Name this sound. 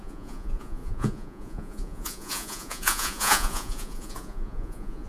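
plastic wrapper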